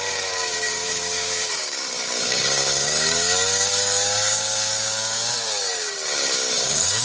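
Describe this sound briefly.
Stihl two-stroke chainsaw cutting into a large log.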